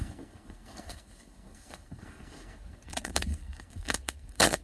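Fabric rustling and crinkling from handling of a pop-up ground blind, quiet at first, then a run of short scratchy bursts about three seconds in and a louder rasp near the end.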